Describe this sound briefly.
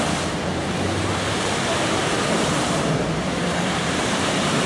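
Steady rushing splash of large fountain jets falling into a pool, mixed with wind on the microphone.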